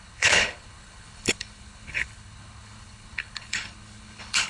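One sharp clack about half a second in, then scattered faint clicks and taps: tools or parts being handled off-camera during work on a snowmobile track, with a faint low hum underneath.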